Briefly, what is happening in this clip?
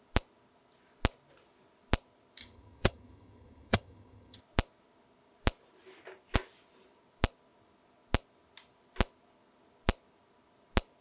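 Test pulses from a pulse generator, passed through a Radial Twin ISO line-level audio transformer at a turned-down drive level.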